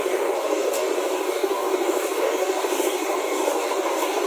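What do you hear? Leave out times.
A vehicle engine running steadily.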